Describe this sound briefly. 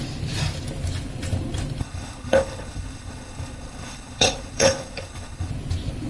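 A metal utensil stirring cherry tomatoes and garlic in oil in a glass bowl, clinking and knocking against the glass.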